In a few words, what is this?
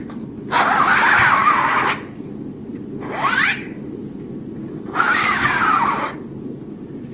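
squeegee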